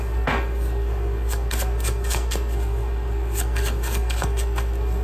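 Tarot cards being shuffled by hand: a run of soft, quick card flicks and rustles, with one louder click about half a second in.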